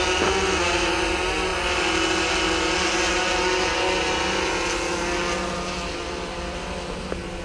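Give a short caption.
DJI Phantom 3 quadcopter's motors and propellers buzzing steadily in flight, a high multi-toned whine over a low rumble.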